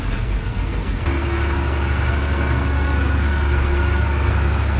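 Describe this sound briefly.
Diesel engine of a Renault 6x6 military truck running under load, heard from inside the cab while driving off-road.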